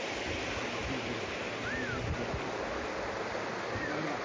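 Steady rush of flowing water, an even noise that does not change.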